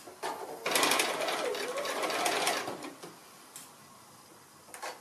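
Bernina sewing machine stitching through layers of cotton fabric in short runs as it is guided slowly around a curve: a brief burst about half a second in, then about two seconds of steady stitching that stops.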